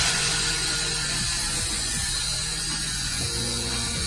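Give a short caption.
Angle grinder with an abrasive cut-off wheel cutting through a metal rod.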